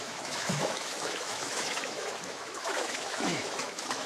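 Sea water sloshing and gurgling against rock walls and a sea kayak's hull in a narrow rock channel, with paddle strokes splashing and a couple of deeper gurgling surges.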